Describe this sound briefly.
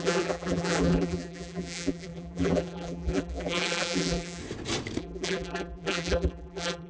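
Cardboard shipping case being torn open by hand: packing tape ripped off and the flaps pulled and scraped back, in an irregular series of tearing and rustling bursts.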